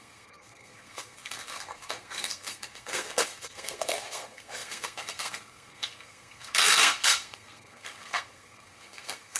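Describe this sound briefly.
Hands handling packing materials.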